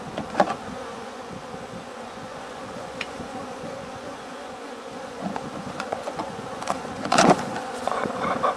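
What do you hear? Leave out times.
Honeybees buzzing steadily around an opened hive, with occasional knocks of wooden hive boxes being handled.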